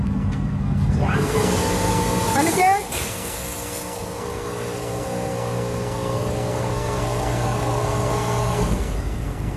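Mark VII SoftWash XT car wash machinery running: a steady hum of several tones with a hiss over it. It comes on about a second in and cuts off about a second before the end. The hiss is strongest in the first couple of seconds, and a brief rising whine comes near three seconds in.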